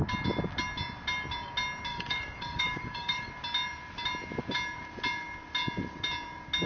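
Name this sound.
level crossing bell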